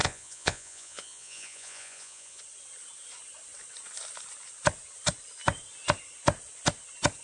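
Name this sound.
chopping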